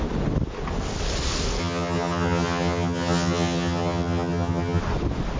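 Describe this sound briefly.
Gale-force wind of about 36 to 38 knots blasting across the microphone, with choppy waves washing around a sailboat's bow.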